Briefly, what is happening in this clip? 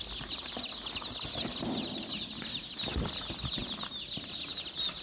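A boxful of chicks peeping continuously, many short high peeps overlapping into a steady chorus.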